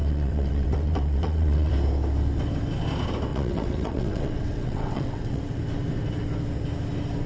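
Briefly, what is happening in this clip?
KiHa 110 diesel railcar heard from its cab.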